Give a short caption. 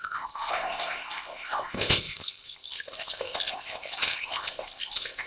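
Bathroom sink tap running, its stream splashing onto a large water balloon and into the basin.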